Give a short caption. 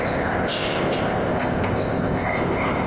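Badminton rally: a few sharp racket-on-shuttlecock hits.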